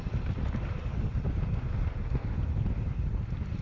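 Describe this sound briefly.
Wind rushing over the microphone of a mountain bike riding fast down a dirt trail, with a constant low rumble from the bike and tyres on the ground.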